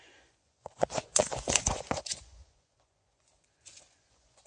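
Comic books being handled: a run of rustles and light knocks lasting about two seconds, then one short rustle near the end.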